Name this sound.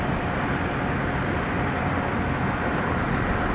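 jet engine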